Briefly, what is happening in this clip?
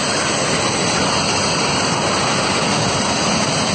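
Fire hose nozzle spraying a wide fan of water onto a burning hydrocarbon pool fire, a steady rushing hiss that does not let up.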